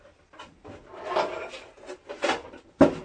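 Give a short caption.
Clear plastic terrarium and lid being handled and fitted together: irregular clicks, knocks and rubbing of plastic on plastic and on the wooden bench.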